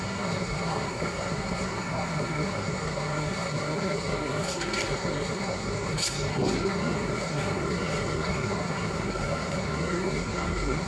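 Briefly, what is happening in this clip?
A steady hum of several tones.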